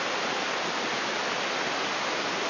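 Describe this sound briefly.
Steady, even hiss of open sea water and moving air, with no distinct splash, call or other event standing out.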